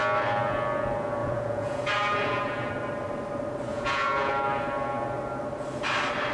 Stapelhuisstraat, Leuven, Belgien - Leuven - Maaklerplek - sound installation
Inside a high tube architecture - the sound of a sound installation by Cgristoph de Boeck entitled "Surfaces" - part of the sound art festival Hear/ Here in Leuven (B).
international sound scapes & art sounds collecion
Vlaams-Brabant, Vlaanderen, België / Belgique / Belgien, April 2022